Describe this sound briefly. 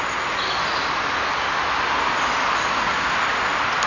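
Woodland ambience.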